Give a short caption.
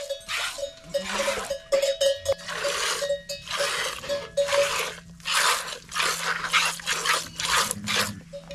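A goat being milked by hand into a metal pot.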